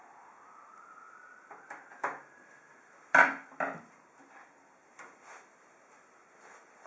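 Scattered light clicks and knocks of a Phillips screwdriver and screws being handled at the steel back panel of a PC case. The loudest knock comes about three seconds in, as the screwdriver is set down on the wooden desk.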